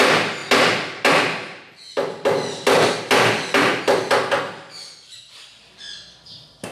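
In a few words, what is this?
hammer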